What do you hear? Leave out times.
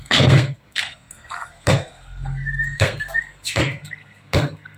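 Chopped onion being scraped out of a steel bowl into a wooden bowl.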